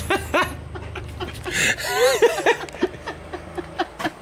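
A woman giggling, several short laughs with pauses between them.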